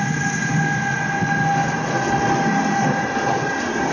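Freight train of tank wagons rolling past behind a Bombardier TRAXX class 187 electric locomotive: a steady rolling rumble with a thin, steady whine over it.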